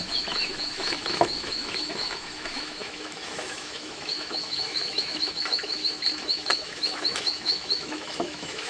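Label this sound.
bird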